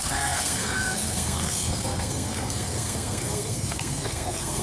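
Open-air market ambience: a steady mix of distant voices and activity, with a few faint short pitched calls and a single sharp click about four seconds in.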